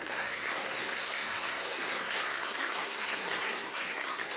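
Audience applauding in a concert hall: dense, steady clapping that greets a singer as he walks on stage, dying away just after the end.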